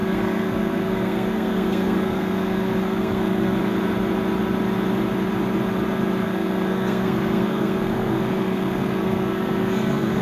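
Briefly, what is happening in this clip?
A steady low electrical hum made of two held tones, with a few faint ticks.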